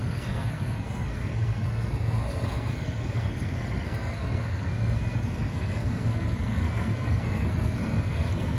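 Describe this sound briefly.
Double-stack container well cars of a freight train rolling past.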